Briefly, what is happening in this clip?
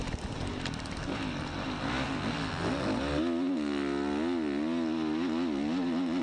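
Motocross bike engine heard close up from a camera mounted on the bike, revving up and down over and over as the throttle is worked through turns and straights.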